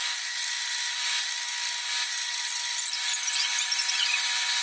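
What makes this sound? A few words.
belt sander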